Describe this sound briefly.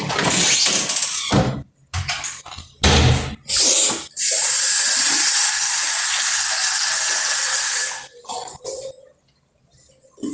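Spoon stirring and scraping in an aluminium pot of rice and vegetables, with short clatters.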